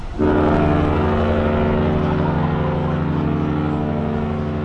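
A cruise ship's horn sounding one long, steady blast, starting abruptly about half a second in.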